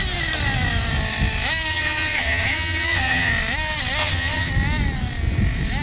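Small two-stroke nitro glow engine of a Team Associated TC3 radio-controlled touring car, revving up and down again and again as it is driven, its pitch rising and falling. The loudest bursts come about two seconds in and again near four seconds.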